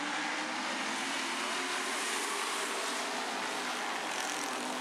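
Engines of a pack of pure stock race cars running together. It is a loud, continuous drone, with several engine notes wavering up and down over one another.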